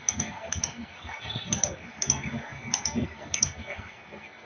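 Computer keyboard clicking: about six short double clicks at irregular intervals, as keys are pressed.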